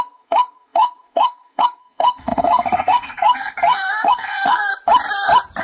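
White-breasted waterhen calling: a regular series of short, downward-bending notes, a little over two a second. About two seconds in, a louder, harsher chorus of overlapping croaking calls joins them.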